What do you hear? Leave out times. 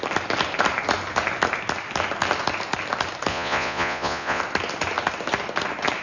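Audience applauding: dense, steady clapping from a small crowd that starts abruptly and keeps going at an even level throughout.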